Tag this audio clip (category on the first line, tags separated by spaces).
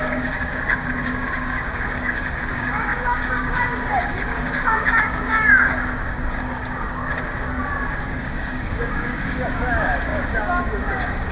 Soundscapes > Nature
natural-soundscape modified-soundscape nature field-recording sound-installation artistic-intervention